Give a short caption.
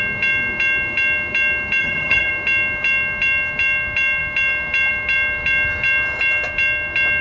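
A train rumbles low for the first part.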